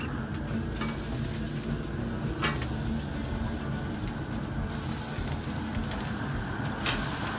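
Roast pork sizzling on an open grill grate: a steady hiss with a few sharp pops.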